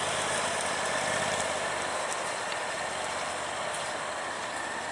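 Max IV 6x6 amphibious ATV's engine running steadily as the vehicle drives off over rough ground, with a faint steady whine, slowly growing fainter.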